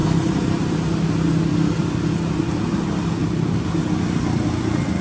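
Steady low engine hum that slowly grows a little fainter.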